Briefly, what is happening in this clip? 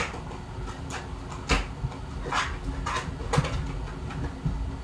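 Trading cards being slid into plastic sleeves and hard cases: scattered light clicks and rustles of plastic at irregular intervals, over a low steady hum.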